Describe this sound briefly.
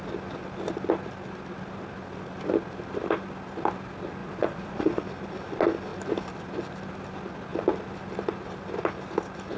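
A person chewing pieces of baked clay: irregular sharp crunches, sometimes several in quick succession, with short quiet pauses between bites.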